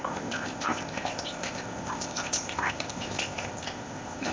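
Reject water from a 4-stage reverse osmosis filter's black drain tube trickling in a thin stream into a bucket, with irregular drips and plinks. It is the system's waste water flushing to drain while the storage tank fills and reaches pressure.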